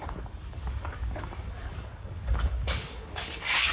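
Footsteps on a tiled floor and the rubbing of a handheld phone as its holder walks, with faint ticks, a single click about three seconds in and a short rustle near the end.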